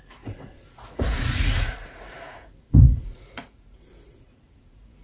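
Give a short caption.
Kitchen bowls being handled on a worktop: a brief rustle.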